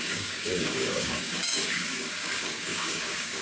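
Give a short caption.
Tableware clinking during a shared meal: plastic bowls, plates and a metal pot knocked by utensils and hands in scattered clinks, most of them in the later part, over a steady hiss.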